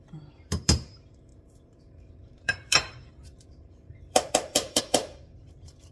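A metal spoon clinking against a stone mortar and a plastic measuring cup as mashed banana is scraped and tapped off it. There are two pairs of sharp clinks, then a run of five quick taps about four seconds in.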